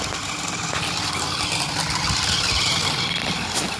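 Toy remote-control off-road car driving on a rough road: its small electric motor and tyres make a steady whirring hiss that swells in the middle and eases near the end. Two sharp clicks come about a third of a second and a second in.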